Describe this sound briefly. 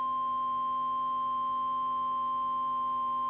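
NOAA Weather Radio warning alarm tone.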